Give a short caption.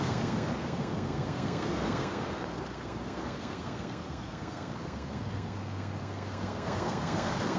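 Sea surf breaking and washing over shoreline rocks.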